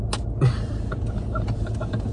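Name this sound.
tapping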